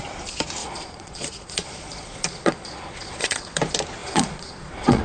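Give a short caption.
Fuel being poured into a tank, with scattered clunks and clicks from handling the fuel can.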